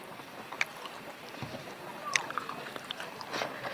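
Close-miked chewing of food: a few short, sharp wet mouth clicks and smacks over a steady hiss, with one low soft thump about halfway through.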